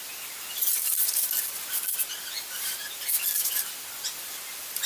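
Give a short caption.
Marker pen making short scratching marks on cardboard, with a steel ruler being shifted across the board. The sounds come as faint, brief scratches on and off throughout.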